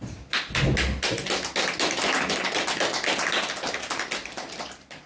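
Applause from a small audience: many quick, uneven hand claps starting about half a second in and dying away near the end, with a dull low thump about a second in.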